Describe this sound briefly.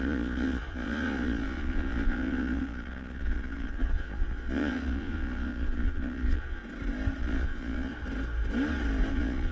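KTM dirt bike engine fitted with a SmartCarb carburettor, revving up and down over and over as the bike climbs rough single track. A low rumble runs underneath, with occasional sharp knocks as the bike bounces over rocks.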